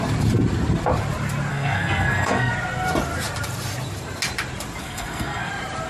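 A steady low motor hum, with a few sharp clicks and knocks over it, the loudest about two seconds in.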